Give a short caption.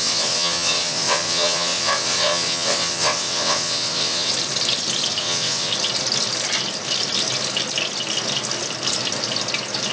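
Whole garlic cloves sizzling in hot oil in a nonstick pan.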